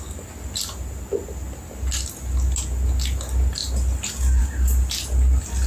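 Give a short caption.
Close-up eating sounds: chewing with many short, sharp, crisp clicks and crunches.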